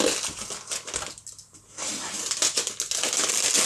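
Brown paper parcel wrapping and packing tape being torn and crinkled open by hand. There is a brief lull about halfway, and the crinkling is loudest near the end.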